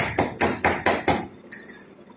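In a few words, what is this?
cutlery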